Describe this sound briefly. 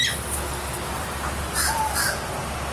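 Gulls calling: a few short calls.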